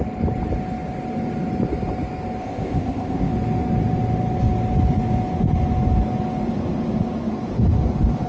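Amtrak passenger train's Amfleet coaches rolling along the platform: a steady low rumble with irregular low thumps, heaviest near the end, and a steady whine that stops about six and a half seconds in.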